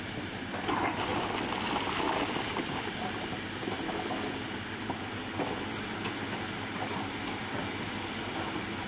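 Hyundai 210 excavator working in broken rock: the diesel engine runs under load while the bucket scrapes and shifts stones, with rocks clattering. The clatter is busiest and loudest about a half to two and a half seconds in.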